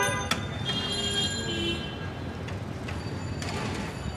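High metallic squeal and ringing of a steel serving bowl scraping inside a large aluminium cooking pot, with a sharp clank about half a second in and a second, thinner squeal from about one to two seconds in.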